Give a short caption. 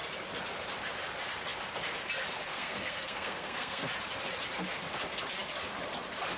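Hailstorm: hailstones pelting the garden in a dense, steady clatter of many small impacts.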